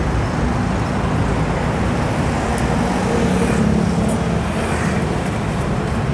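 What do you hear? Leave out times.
Steady traffic noise from a busy city road, with motorbikes and cars passing close by.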